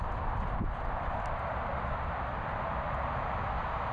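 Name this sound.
outdoor ambience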